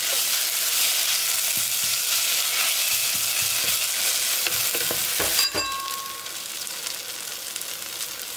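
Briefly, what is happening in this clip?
Sliced onions sizzling as they fry in a pot, with a spatula stirring and scraping through them.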